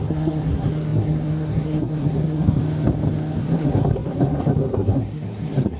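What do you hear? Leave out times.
A small fishing boat's engine running steadily under way, with wind buffeting the microphone and water rushing along the hull.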